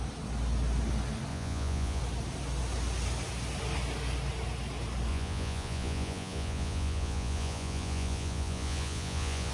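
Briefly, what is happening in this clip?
Wind buffeting the microphone in gusts over the hiss and slap of waves and spray as a motor yacht runs through a 3-5 foot chop, with the steady drone of its twin Crusader 502 big-block V8 inboards underneath.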